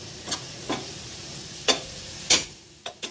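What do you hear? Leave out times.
Metal spoon stirring and scraping minced beef in a stainless steel skillet: many sharp clicks of spoon on pan over a steady sizzle.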